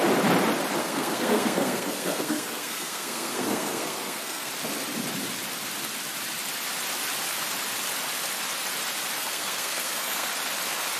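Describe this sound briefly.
Steady rain falling.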